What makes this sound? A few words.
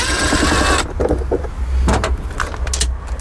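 cordless drill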